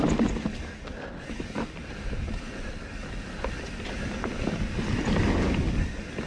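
Lynskey Live Wire SL titanium mountain bike rolling fast down dry, leaf-strewn dirt singletrack: tyre and trail noise with a few sharp clicks and knocks from the bike over bumps, and wind rushing over the handlebar camera's microphone.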